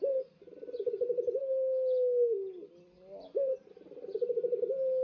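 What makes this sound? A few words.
dove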